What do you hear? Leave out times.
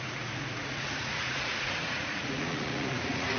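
Steady rush of floodwater and rain. Car engines pass through the water, one pushing a bow wave.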